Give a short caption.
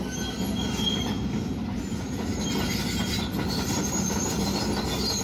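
Demolition excavator at work: a steady low engine rumble with stretches of high metallic squealing and scraping and a few sharp knocks of debris.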